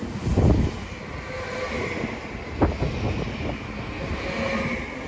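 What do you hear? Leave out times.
Stadler KISS double-deck electric multiple unit running past along the platform: steady rolling wheel noise with three heavy clattering thumps from the wheels on the track, and a faint steady whine.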